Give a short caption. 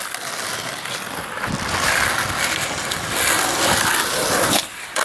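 Skateboard wheels rolling on rough tarmac.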